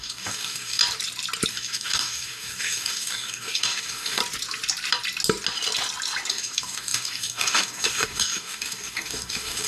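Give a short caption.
Old fuel draining from a Farmall F-12 tractor in a steady trickling stream into a plastic bucket, with scattered sharp clinks of a tool scraping inside a metal can.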